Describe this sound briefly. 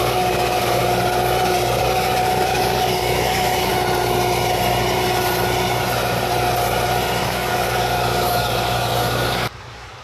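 Belarus 511.1 tractor's diesel engine running steadily under load as it pulls a disc harrow, fading slowly as the tractor moves away.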